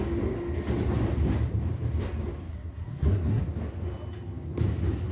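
Tram running on its rails, heard from inside the car: a steady low rumble from the wheels, with a few knocks over rail joints and a faint electric motor whine near the start.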